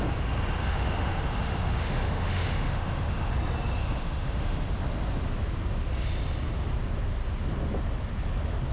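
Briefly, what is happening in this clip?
Steady wind buffeting on the microphone of a camera riding along on a moving bicycle, with rumble from the tyres on the path underneath.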